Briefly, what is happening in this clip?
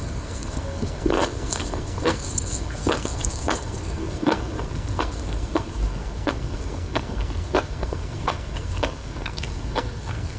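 Close-miked chewing of a mouthful of spicy mala stir-fry.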